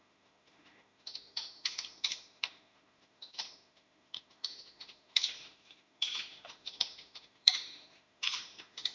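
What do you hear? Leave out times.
Computer keyboard typing.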